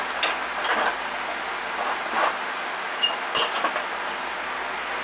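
A few light knocks and clicks, some with a brief metallic ring, as tools and small metal parts are handled and set down, over a steady hiss of shop background noise.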